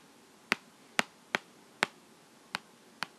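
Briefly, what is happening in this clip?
Hard plastic stylus tip tapping and clicking on a tablet screen while handwriting, about nine sharp, irregularly spaced clicks.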